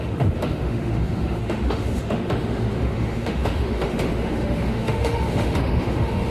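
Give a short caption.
Hankyu 1000 series electric train pulling away from the platform, its motor whine rising in pitch as it gathers speed. The wheels clack over the rail joints more and more often as the cars pass close by, and the sound grows steadily louder.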